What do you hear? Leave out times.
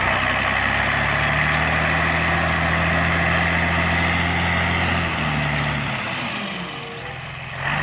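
Diesel engine of a large off-road dump truck (Randon RK 430B) running under load as the bed tips.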